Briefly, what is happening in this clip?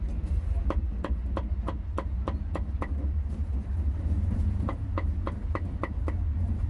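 Steel cleaver chopping roast pork on a chopping board.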